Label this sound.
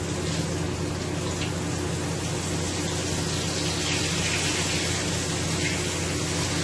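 frying fish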